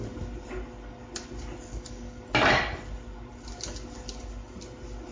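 Light clicks and knocks of hands working garlic cloves and a steel knife on a wooden cutting board, with a brief louder rustle about two seconds in, over a faint steady hum.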